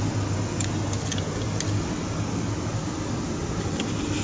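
Small plastic model-car parts clicking as they are handled and pressed together by hand: a few light clicks about a second in and again near the end, over a steady low hum.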